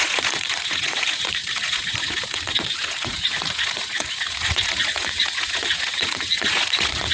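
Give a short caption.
Irregular rustling and crackling of leafy waterside plants being handled by hand.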